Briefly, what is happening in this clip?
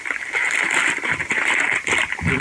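Plastic instant-ramen packet crinkling and rustling in the hands as it is torn open and the dried noodle block is pulled out, a run of short crackles throughout.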